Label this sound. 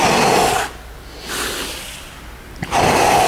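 breathing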